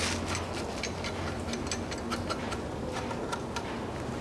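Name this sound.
wrench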